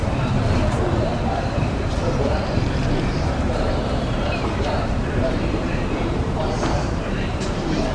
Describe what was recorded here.
noisy soundscape. On this neighborhood street, every Thursday an ice cream stand passes by with loud horns, there are heavy cars, airplanes passing by and a building construction in the background.